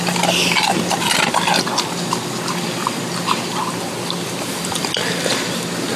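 Golden retriever chewing a dog treat: faint crunches clustered about half a second in, then scattered small mouth clicks and one sharper click later on.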